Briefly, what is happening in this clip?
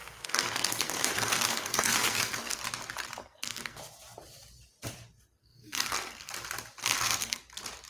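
Dozens of plastic Touchfive twin-tip markers clattering against one another as they are tipped out of a fabric pouch and spread by hand, with cloth rustling.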